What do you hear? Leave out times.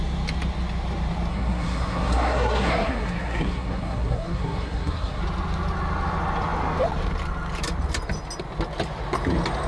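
A car driving: steady engine and road noise with scattered small clicks and rattles.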